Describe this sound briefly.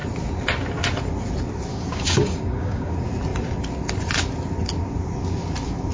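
Trading cards and their packaging being handled and set down on a table: scattered, irregular clicks and taps over a steady low room hum.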